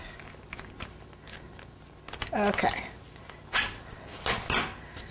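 A small decorating tool handled and worked apart by hand while red fondant is cleared out of it: scattered light clicks and rustles, with a few sharper clicks in the second half.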